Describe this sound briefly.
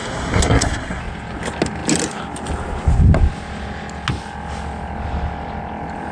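Fishing gear being handled in an aluminum boat: irregular clicks, knocks and rattles of rods, a plastic tackle box and pliers.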